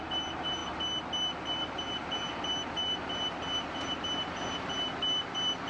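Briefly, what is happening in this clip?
Liebherr R 946 crawler excavator's diesel engine running under load as it digs and swings.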